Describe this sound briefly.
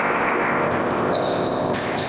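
Cheering and shouting echoing in a sports hall after a volleyball rally.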